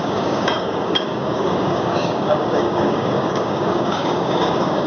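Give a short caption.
Automatic pancake machine running: a steady mechanical rumble from its conveyor belt.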